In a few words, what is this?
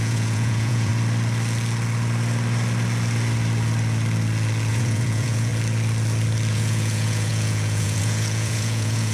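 aircraft engine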